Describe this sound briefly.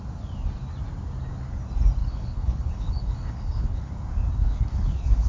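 Songbirds chirping with many short falling notes over a faint, fluctuating low rumble of wind on the microphone.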